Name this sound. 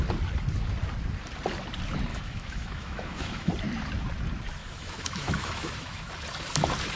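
wind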